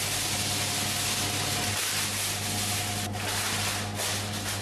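Aluminium foil being pulled off the roll and then crinkled and pressed down over a steel roasting tray: a dense rustle at first, turning into many sharp crinkles from about halfway.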